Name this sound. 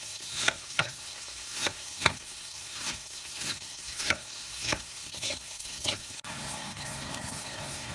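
cleaver chopping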